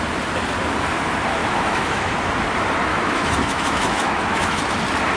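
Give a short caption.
Heavy storm surf breaking over rocks and a harbour breakwater, with storm wind: a loud, steady, unbroken wash of wave noise.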